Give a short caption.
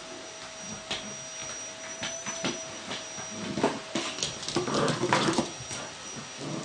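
Vacuum cleaner running steadily, with a constant whine over its hum.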